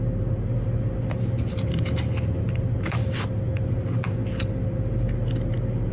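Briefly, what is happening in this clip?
Small clicks and scrapes of a plastic scraper card working black nail polish across a metal nail-stamping plate.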